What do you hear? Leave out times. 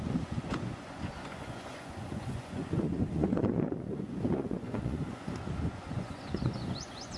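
Jeep Wrangler engine revving in repeated short surges as the Jeep crawls over rocks, settling back toward idle in between.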